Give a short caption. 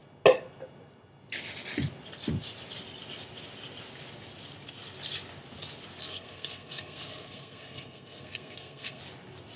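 Gloved hands working protein treatment through hair.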